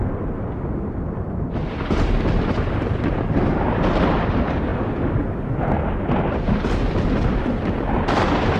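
Thunder in a produced storm soundtrack: a continuous deep rumble, with a sudden crack about two seconds in and more crashes after it, the loudest near the end.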